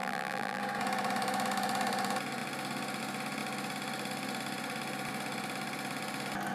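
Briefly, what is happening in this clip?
Eumig film projector running.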